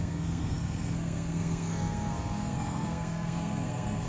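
Single-engine light aircraft's piston engine and propeller at takeoff power during the takeoff roll, heard from inside the cockpit as a loud, steady drone.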